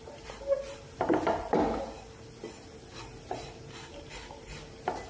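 Wooden spatula scraping and knocking against a stainless steel frying pan as crumbly gram flour and ghee are stirred, in uneven strokes, loudest about a second in.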